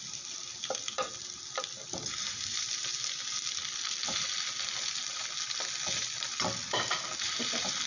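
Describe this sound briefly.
Oil sizzling in a stainless steel pan as potato slices go in among frying garlic and onions, with a metal spoon stirring and a few sharp knocks against the pan.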